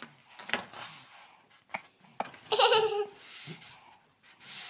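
Paper pages of a picture book rustling as a child handles and turns them, with a couple of light taps and a brief child's vocal sound about three seconds in.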